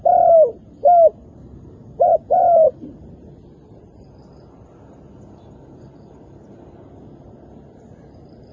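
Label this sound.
dove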